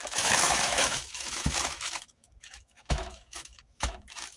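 Plastic crinkling and rustling as it is handled, for about two seconds, followed by a few short light knocks.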